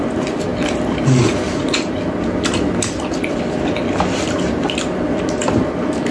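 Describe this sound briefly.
Eating at a table: wooden chopsticks clicking against a bowl and plastic food trays, with chewing and mouth noises, as short scattered clicks over a steady low room hum.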